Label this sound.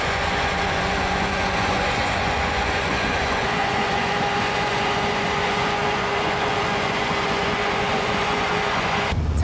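tile plow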